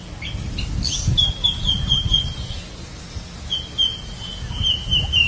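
A bird calling in two runs of short, quickly repeated high notes, about five a second, with a few single chirps before them. A low rumble sits underneath.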